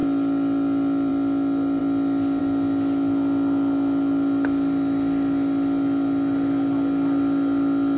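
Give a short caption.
Steady machine hum with a strong low drone and a stack of overtones, from the vacuum suction of an LCD glass separator machine holding the phone panel.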